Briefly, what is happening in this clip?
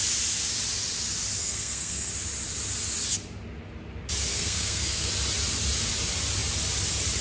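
Gravity-feed spray gun hissing steadily as it sprays primer onto a truck cab, swelling and fading with each pass, over a steady low rumble.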